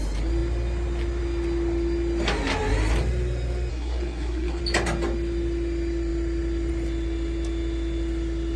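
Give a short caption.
Rollback tow truck's engine running at idle: a steady low hum with a constant tone. A few knocks and clanks break in as the toolbox is moved.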